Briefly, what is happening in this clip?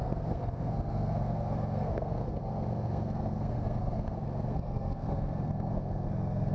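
Motorcycle engine running under way on a winding climb.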